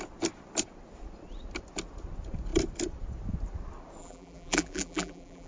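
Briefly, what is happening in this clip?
Tits landing on a plastic bottle bird feeder and pecking at sunflower seeds: scattered sharp clicks and taps on the plastic, with a few faint high chirps.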